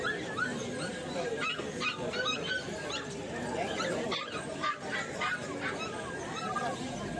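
Puppies giving many short, high-pitched cries over the chatter of a crowd.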